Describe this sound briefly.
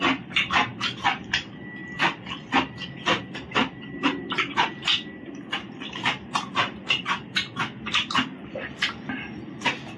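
Close-up eating sounds of someone chewing and smacking his lips while eating with his hand.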